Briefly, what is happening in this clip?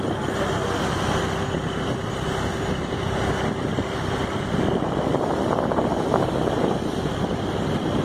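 Wind buffeting the microphone over the wash of sea water and waves around a small boat at sea.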